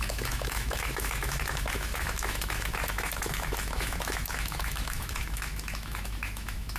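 A small crowd applauding, many hands clapping unevenly, thinning and fading gradually toward the end.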